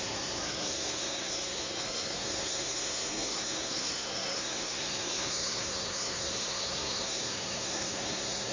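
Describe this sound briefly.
Loud steady noise of running machinery.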